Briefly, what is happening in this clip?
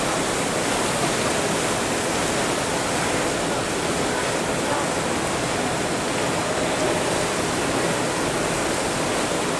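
Water pouring and splashing steadily from the overhead spouts of a children's splash pool into the shallow water below.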